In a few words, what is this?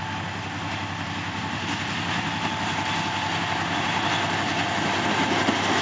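train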